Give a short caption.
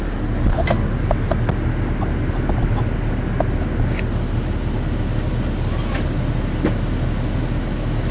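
2009 New Flyer D40LFR transit bus heard from on board, its Cummins ISL diesel engine running with a steady low drone.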